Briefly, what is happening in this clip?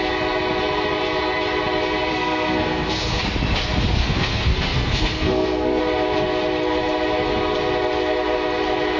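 Diesel locomotive air horn sounding two long blasts, a short one and a final long one, the grade-crossing signal, over the steady rumble and rail clatter of the moving train.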